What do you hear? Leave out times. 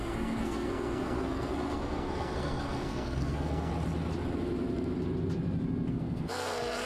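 Dodge muscle car's supercharged V8 running and accelerating, its pitch rising in several sweeps.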